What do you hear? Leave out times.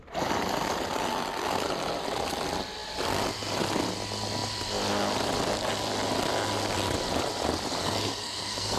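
String trimmer running, its line cutting grass along a concrete patio edge and a house wall.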